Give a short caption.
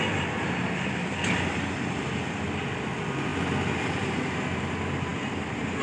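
Steady din of cargo-handling machinery at work, cranes and engines running together.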